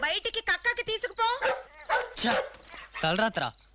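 A dog barking over and over, a quick run of high barks and yips.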